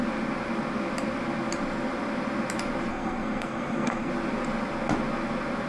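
Computer mouse clicking now and then: a handful of short, sharp clicks, the loudest a little past four and a half seconds in, over a faint steady room hum.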